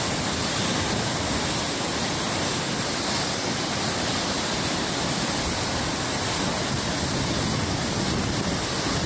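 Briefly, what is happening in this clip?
Steady, loud rush of river whitewater pouring over the brink of a waterfall.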